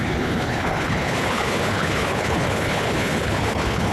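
Small river rushing over rocks at a little cascade: a steady noise of running water that gets a little louder about a second in.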